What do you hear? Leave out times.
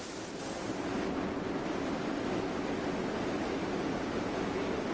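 Subway train noise.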